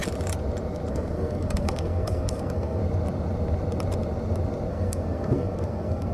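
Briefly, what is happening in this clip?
Steady low rumble of a car's engine and tyres heard from inside the cabin while driving on an asphalt road, with faint scattered ticks.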